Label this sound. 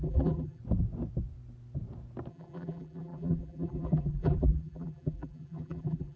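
nest box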